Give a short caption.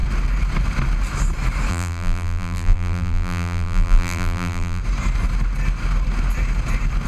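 Harley-Davidson Road Glide's V-twin engine running steadily at freeway cruising speed, mixed with a constant rush of wind and road noise.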